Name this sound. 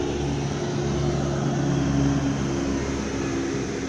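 motorboat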